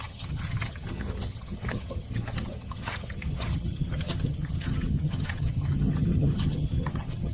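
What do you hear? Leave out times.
Footsteps and handheld-camera handling noise while walking along a paved road.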